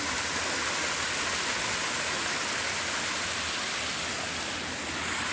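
Small artificial rock waterfall cascading over stones into a shallow pool: a steady rushing splash of falling water.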